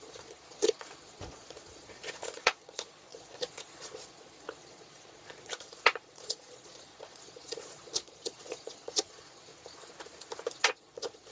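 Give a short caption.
Layers of an eyeshadow palette's cardboard being prised up with a knife and peeled and torn away: many small, irregular scratches, rips and clicks.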